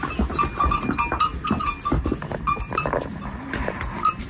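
Small animal bells clanking irregularly as a string of loaded pack animals walks past, with hooves knocking on the stony path.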